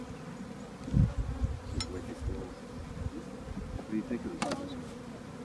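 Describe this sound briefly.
Package of honeybees humming steadily in its screened wooden box, with a few sharp clicks as pliers pull staples from the package's wooden cover.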